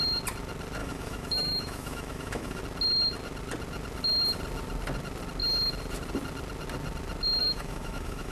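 Handheld paint thickness gauge beeping seven times, one short high beep every second or so, each beep marking a reading as it is pressed against the car's door and sill. It is checking the bodywork for filler, which reads about a thousand microns thick on the door.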